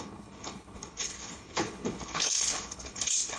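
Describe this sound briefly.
Slime being kneaded and stretched by hand, a run of short sticky noises.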